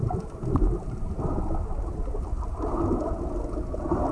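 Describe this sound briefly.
Muffled underwater rumble and water noise picked up by an action camera held underwater.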